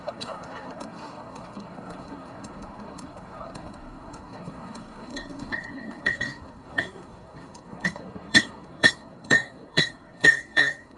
Siegburg, Deutschland - Schmied auf dem mittelalterlichen Weihnachtsmarkt / Blacksmith on the medieval Christmas market
Der Schmied auf dem Markt heizt sein Schmiedefeuer mit einem fußgetriebenen Blasebalg. Dann schmiedet er das weißglühende Werkstück.
The blacksmith on the market heats up his forge with a foot driven bellows. Then he forges the incandescent workpiece.